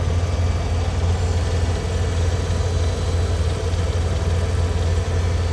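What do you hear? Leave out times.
A 2001 Mercedes ML320's 3.2-litre V6 idling steadily with a constant low hum, which the presenter judges to sound pretty good.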